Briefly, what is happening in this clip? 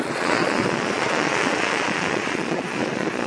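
Surf washing on a beach, with wind buffeting the microphone.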